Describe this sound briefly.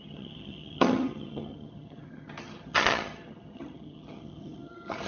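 Hands handling the drill kit's case and contents.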